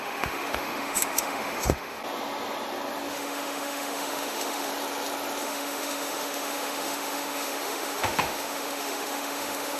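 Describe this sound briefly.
Chicken wings simmering in a thick sweet-bean-paste sauce in a pan on low heat.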